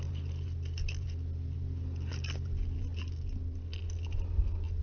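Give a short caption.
A small fish being handled on a gravel bank: scattered rustling, gravel crunching and the clinking of a metal fish lip-grip tool.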